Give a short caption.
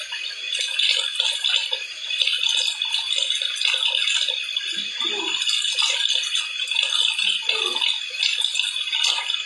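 Water running steadily from a kitchen tap, a continuous hiss.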